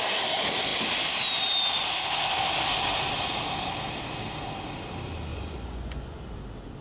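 Boeing Insitu ScanEagle drone's small piston engine and propeller, heard in flight just after launch. A sudden loud rushing sound takes over just under half a second in, then fades steadily over several seconds as the drone moves away.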